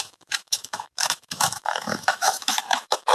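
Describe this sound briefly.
A thin stick tapping and scraping across the materials of a textured collage, its spiral-shaped leaves, stones and matchsticks, in quick runs of dry clicks with short pauses.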